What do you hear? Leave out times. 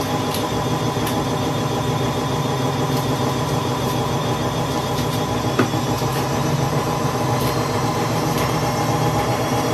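A steady mechanical motor hum with several fixed tones throughout, broken by scattered light clicks and knocks of a knife and dishes being handled at a kitchen sink.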